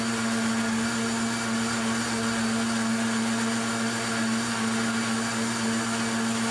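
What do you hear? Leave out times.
Arno countertop blender running at a steady speed, blending a jug of milk mixture with a constant motor whine over a hiss.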